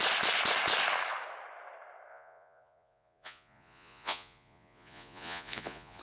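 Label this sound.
rifle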